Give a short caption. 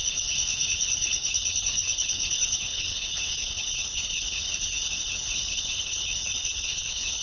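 Steady high-pitched chorus of night insects such as crickets, several overlapping trills at once, over a low steady hum.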